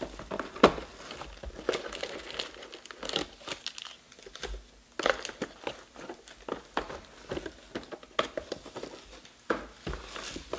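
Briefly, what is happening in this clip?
Plastic shrink wrap crinkling and tearing as it is stripped off a hobby box of trading cards, with clicks and taps of the cardboard box being handled. The crackles come in irregular bursts.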